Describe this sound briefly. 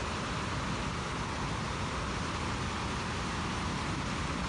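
Steady rush of flowing mountain water, growing gradually louder throughout.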